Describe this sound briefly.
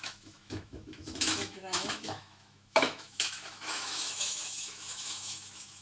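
Crinkly rustling and a string of small clicks and knocks as a bag of coffee beans and the grinder are handled on the counter.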